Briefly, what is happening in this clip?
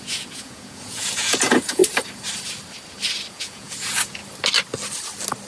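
Sparse, faint clicks and clinks of small metal parts being handled and lifted off the axle of a Sturmey-Archer AG 3-speed Dynohub during disassembly, over a faint steady hum.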